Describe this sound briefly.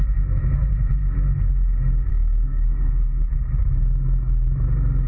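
2013 Honda Foreman ATV's single-cylinder engine running under way, heard close up from the front rack.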